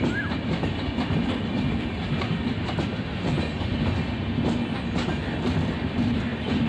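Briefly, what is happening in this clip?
Red-and-grey LHB passenger coaches of the Mysore–Tuticorin Express rolling past close by. The wheels clatter steadily over the rails over a continuous low rumble.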